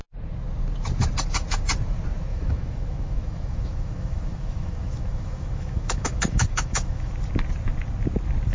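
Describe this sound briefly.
Steady low rumble of a vehicle driving, heard from inside the cabin.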